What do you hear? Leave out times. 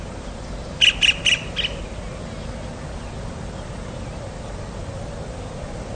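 Kingfisher calling.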